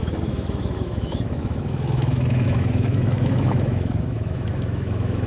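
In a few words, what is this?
motorcycle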